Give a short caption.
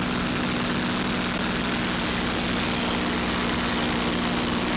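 A WWII piston-engined warbird's engine droning steadily in cruise flight, heard from inside the aircraft, with a constant steady hum under a heavy rush of air.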